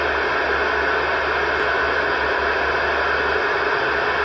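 Steady static hiss from a Uniden Bearcat 980SSB CB radio's speaker, its squelch open with no signal coming in between test transmissions.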